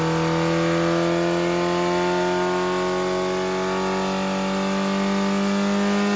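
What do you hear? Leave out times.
2.0-litre Ford Pinto four-cylinder engine with a 32/36 twin-choke carburettor, running under load on an engine dyno during a standard baseline power run.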